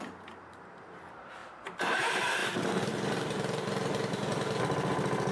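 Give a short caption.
A few light clicks as the throttle lever is set.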